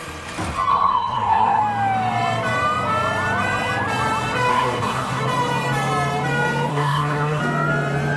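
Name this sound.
fire truck siren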